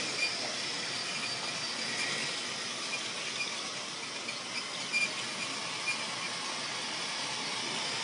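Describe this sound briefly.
Model railway train running along sectional track, its small electric motor whining, with wheels rattling over the rails.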